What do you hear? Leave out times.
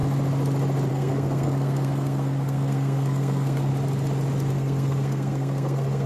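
Robinson R44 Raven II helicopter's six-cylinder Lycoming piston engine and rotor running steadily on the ground, heard from inside the cabin as a loud, even hum.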